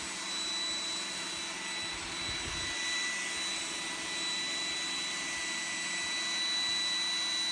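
iRobot Roomba 980 robot vacuum running as it drives back to its charging dock, its vacuum fan giving a steady high whine over a hiss. A lower rumble fades out about two and a half seconds in.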